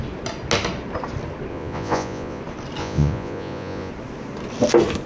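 A few sharp knocks and clicks of kitchen things handled on a table, loudest about half a second in and again near the end: a kitchen knife laid down on a plastic cutting board and a bowl of salad set in place.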